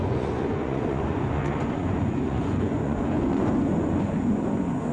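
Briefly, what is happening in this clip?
F-16 fighter jet's engine and rushing airflow heard inside the cockpit during takeoff and climb-out.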